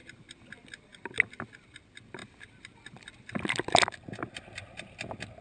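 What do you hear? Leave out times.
Pool water lapping and slapping around a camera at the surface.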